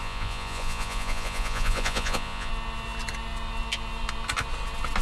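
Scattered small clicks and taps of hands handling and opening the plastic housing of a Hitachi cordless drill, with a louder cluster of clicks about four and a half seconds in.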